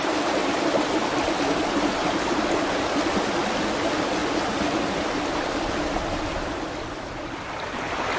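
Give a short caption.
Spring-fed stream rushing over stones.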